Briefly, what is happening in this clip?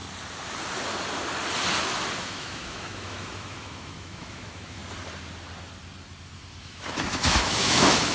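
Ocean surf.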